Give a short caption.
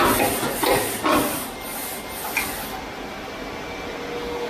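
Plastic injection moulding machine with its mould open.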